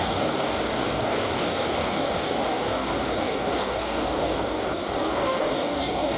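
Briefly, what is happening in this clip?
Passenger coaches of a steam-hauled train rolling slowly past along the station platform with a steady rumble.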